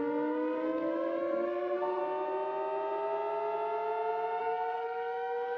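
Civil defense siren wailing, with several tones sounding together and slowly rising in pitch, used as an emergency alert alarm.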